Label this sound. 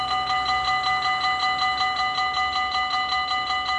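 crossing bell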